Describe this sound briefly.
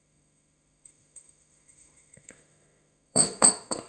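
Carbonated lemon shandy poured from a glass bottle into a drinking glass, heard as a faint fizzing hiss.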